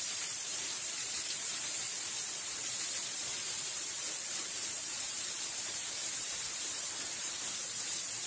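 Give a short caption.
Small waterfall, a thin stream falling onto rocks and into a pool, making a steady high-pitched hiss of splashing water.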